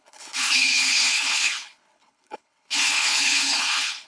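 Electric landing-gear retract units of a Freewing F-35 RC jet running, a steady motor whine in two separate runs of about a second and a quarter each: the gear lowering, then retracting again.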